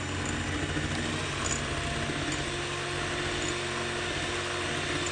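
Revgen RHM101 electric hand mixer running steadily at its second, medium-high speed, its wire beaters whipping egg-white meringue in a glass bowl after the last of the sugar has gone in.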